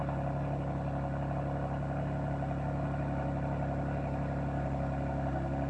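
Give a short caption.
Kia Stinger 3.3T's twin-turbo V6 cold start through aftermarket downpipes and a Borla cat-back exhaust.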